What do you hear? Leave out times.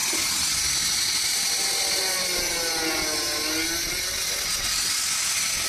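Electric angle grinder with a thin cut-off disc cutting through square metal tube.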